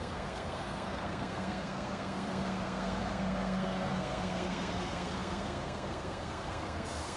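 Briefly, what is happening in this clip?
Diesel engines of intercity coaches running over steady traffic noise.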